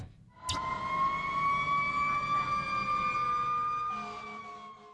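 A sharp click, then a single drawn-out siren tone that rises slightly, sinks back and fades away.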